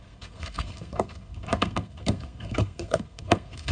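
Piglet chewing and smacking its mouth: a run of irregular sharp wet clicks, about three or four a second.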